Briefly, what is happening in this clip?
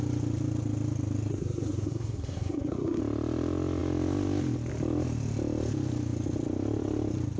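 Single-cylinder 250 cc ATV engine running as the quad is ridden along a rough trail.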